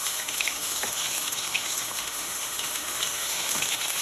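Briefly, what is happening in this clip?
Battered chicken wings frying in hot oil: a steady sizzle with scattered crackling pops.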